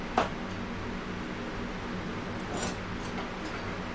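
Steady low mechanical hum from shop equipment, with one sharp knock about half a second in and a few faint clinks a couple of seconds later: tools being handled off to one side while someone searches for a rasp.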